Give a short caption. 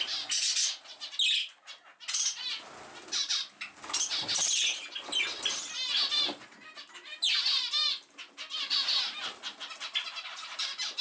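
A mixed aviary flock of budgerigars and finches chattering continuously: rapid warbling and chirping in bouts with short pauses, with occasional wing flutters.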